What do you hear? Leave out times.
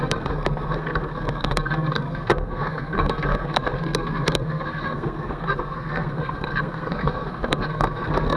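Fat bike's wide tyre rolling over packed snow, picked up by a camera mounted beside the wheel: a steady humming drone.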